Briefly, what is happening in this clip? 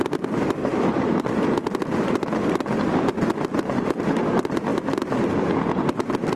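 Fireworks going off without a break: dense, rapid crackling and popping from aerial shells and red fountains fired over the water.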